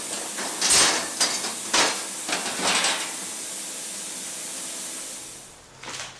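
Cut 316 stainless steel sheet parts handled on a plasma table's slatted bed, making several short scrapes and swishes as they are slid and lifted, with the crinkle of plastic protective film, over a steady hiss that stops near the end.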